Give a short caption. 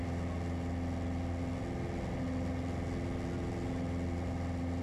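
Piper PA-28 Warrior's four-cylinder Lycoming engine and propeller running steadily in the climb after takeoff, heard loud inside the cockpit as a constant low hum with a steady pitch.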